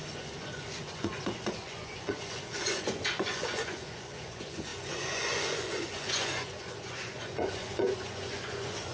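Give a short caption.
Hands working damp moulding sand in a wooden casting flask: a quick run of rubbing and patting strokes.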